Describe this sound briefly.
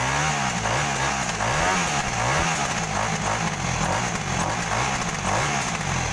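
Yamaha 450R ATV's single-cylinder four-stroke engine idling with a steady pulse.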